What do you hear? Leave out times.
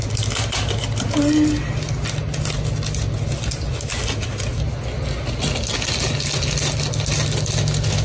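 A small clear plastic bag crinkling and rustling in fits and starts as fingers work it open.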